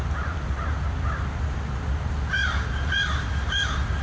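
A bird calling three times in quick succession in the second half, after a few fainter calls near the start, over a steady low rumble.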